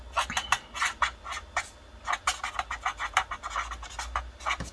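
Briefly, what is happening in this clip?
Felt-tip pen writing on paper: a faint run of short, quick scratching strokes.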